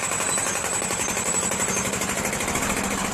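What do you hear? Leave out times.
A motorcycle engine running with a rapid, even exhaust pulsing as the bike rides through shallow floodwater.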